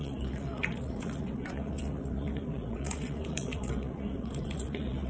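A person chewing food close to the microphone, with faint scattered wet mouth clicks and smacks over a low steady hum.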